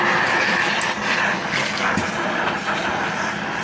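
Oxy-fuel torch flame hissing steadily while it heats a 3/8 steel bar in a vise. It is louder for about the first second, then settles quieter.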